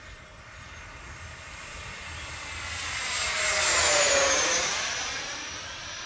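Electric ducted-fan whine of an E-Flite F-16 70mm RC jet making a fly-by. It swells to its loudest about four seconds in, drops in pitch as the jet passes, then fades.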